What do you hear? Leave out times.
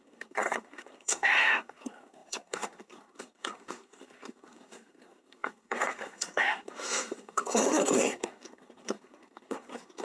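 Close-miked eating sounds: a metal spoon clicking and scraping against a plastic bowl, with chewing and a few louder slurps of spicy bakso broth from the spoon.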